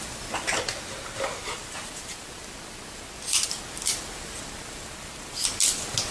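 Scissors snipping pieces of dimensional foam adhesive tape, amid handling of the tape roll and paper: soft rustling, then a few short, sharp snips, the loudest about six seconds in.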